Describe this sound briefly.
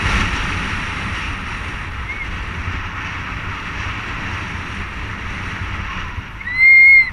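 Mountain bike brakes squealing in three spells of short, high, steady-pitched bursts.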